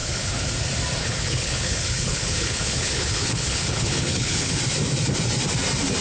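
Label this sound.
steam train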